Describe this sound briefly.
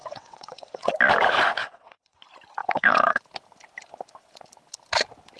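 Water noise picked up by a camera during a spearfishing dive.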